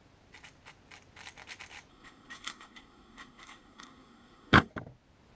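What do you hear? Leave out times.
Qiyi MS 4x4 speedcube being turned fast, a quick irregular run of plastic clicks from its layers.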